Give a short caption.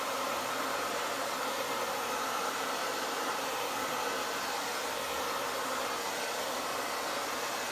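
Handheld hair dryer running steadily, blowing air onto wet acrylic paint to push it across the canvas. A continuous, even whoosh with no change in pitch or level.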